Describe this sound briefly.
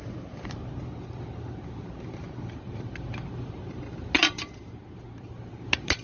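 Metal clicks and rattles of the wire terminals and connector block being worked loose and pulled off a hermetic compressor's terminal pins.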